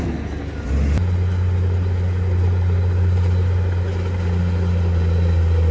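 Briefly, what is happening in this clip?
Komatsu crawler bulldozer's diesel engine running hard as the dozer pushes a load of earth and rock, a steady low drone whose pitch shifts a few times as the load changes.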